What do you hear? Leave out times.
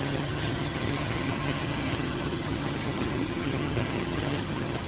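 Norfolk Southern mixed freight train rolling past, its boxcars and tank cars running steadily over the rails.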